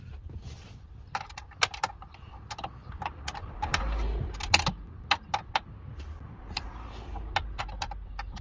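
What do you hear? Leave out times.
Metal hand tool clinking and tapping against a van seat's steel runners and base as the seat is being unbolted. Irregular sharp clicks run throughout.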